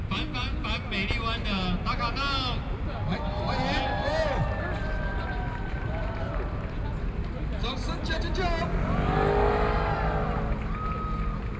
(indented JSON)
{
  "title": "Chiang Kai-Shek Memorial Hall, Taipei - Antinuclear",
  "date": "2013-12-27 19:22:00",
  "description": "Citizen groups around Taiwan are speech, Traffic Sound, Binaural recordings, Zoom H6+ Soundman OKM II",
  "latitude": "25.04",
  "longitude": "121.52",
  "altitude": "8",
  "timezone": "Asia/Taipei"
}